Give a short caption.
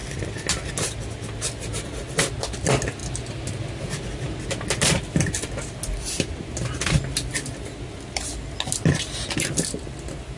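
Snap-off utility knife cutting thin balsa sheet, with scattered short clicks and scrapes as the knife and wood strips are handled on a tabletop.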